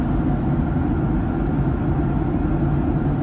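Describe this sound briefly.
Steady cabin noise inside a Boeing 737 airliner in flight: an even, low rumble of the jet engines and rushing air, unchanging throughout.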